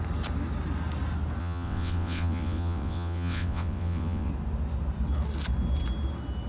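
Fingers tearing small pieces of foam sponge: a soft crackling tear broken by about five sharp snaps as the foam gives way.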